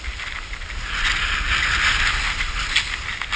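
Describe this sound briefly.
Skis turning through deep powder snow: a rushing hiss that swells with each turn, several times, over a low wind rumble on the microphone, with a few light clicks.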